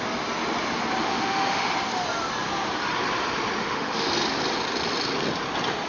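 MAN city bus driving slowly past at close range, its engine running over street traffic noise, with a faint whine early on and a hiss of air about three and a half seconds in.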